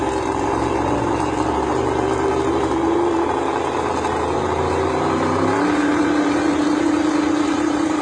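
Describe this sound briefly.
1957 Chevrolet drag car's engine running loud and steady at a held speed.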